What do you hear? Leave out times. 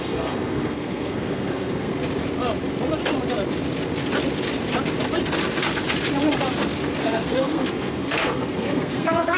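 Fast-food restaurant kitchen noise: a steady hum with scattered clatter and indistinct staff voices.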